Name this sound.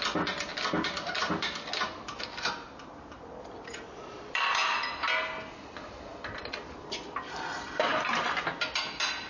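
hydraulic press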